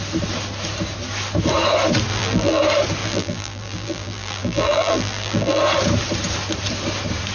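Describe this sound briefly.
A 1/4-inch BSP tap turned by hand with a tap wrench, cutting a thread in a chrome-plated brass fitting held in a chuck in a vise. There is metallic scraping and grinding.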